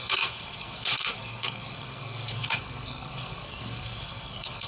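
A metal teaspoon and a plastic spatula clicking against each other and against a plastic mixing bowl while a sticky paste is scraped off the spoon. The sound is a handful of sharp, short taps at irregular intervals.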